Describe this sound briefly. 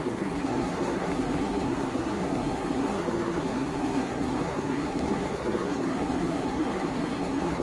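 Large twin-turbo diesel engine running steadily, an even pulsing drone with no change in speed.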